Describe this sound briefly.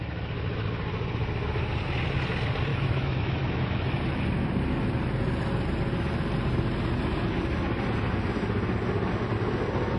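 Diesel locomotives hauling a container freight train, their engines working steadily as the train approaches.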